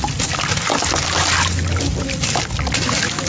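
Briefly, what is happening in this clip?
Crumbly sand-cement chunk being dunked, squeezed and broken apart by hand in a basin of water: water sloshing and trickling, with crisp crunching and crackling as the wet chunk breaks into pieces.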